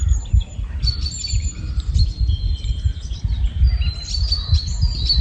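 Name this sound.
canoe paddling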